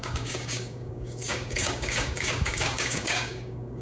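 A deck of tarot cards being shuffled by hand: a quick papery riffle and flutter of card edges that builds about one and a half seconds in and peaks with a sharp burst near the end.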